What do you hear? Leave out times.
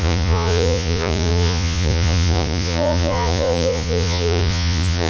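Metal spatula stirring and scraping ground meat, sliced hotdogs and carrot around an aluminium wok over a steady frying sizzle.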